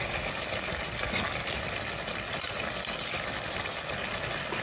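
Chicken and potato stew simmering with a faint steady sizzle in a square pan while a metal serving spoon stirs and scoops the sauce, with two sharp metal clinks of the spoon about two and a half and three seconds in.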